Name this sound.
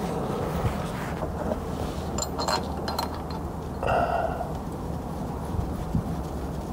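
metal parts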